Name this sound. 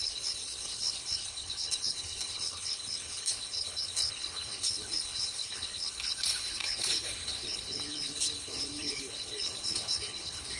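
insects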